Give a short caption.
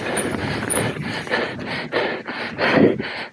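Mountain-bike rider panting hard in quick rhythmic breaths while descending a dirt trail at race pace, mixed with tyre and bike noise over the ground.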